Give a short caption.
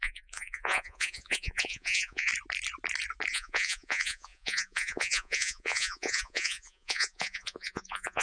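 A cat eating soft chicken-breast puree close to a microphone.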